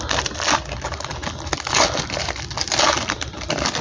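Foil wrapper of a trading-card pack crinkling and tearing as it is opened by hand, with louder crackles about two and three seconds in.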